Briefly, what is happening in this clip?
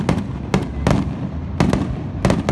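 Fireworks display.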